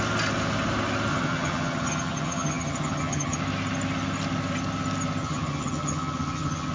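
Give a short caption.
170 hp Allis-Chalmers 8070 tractor's turbocharged six-cylinder diesel running steadily under load while pulling a planter.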